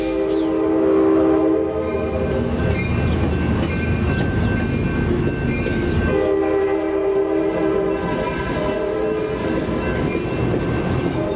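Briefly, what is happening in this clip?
Coaster commuter train departing, its locomotive horn sounding a chord in several long blasts over the low rumble of the moving train and its wheels on the rails.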